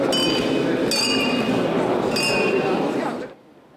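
Wine glasses clinking in a toast: three clear ringing clinks over crowd chatter, and the sound cuts off suddenly near the end.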